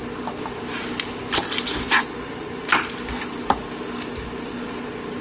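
A few short clicks and knocks of a knife and garlic cloves against a plastic cutting board as garlic is broken up and peeled, the sharpest about three seconds in, over a steady low hum.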